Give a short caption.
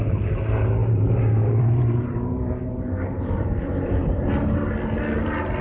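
Propeller-driven aircraft in a flying display, its engine note gliding up and down in pitch as it passes.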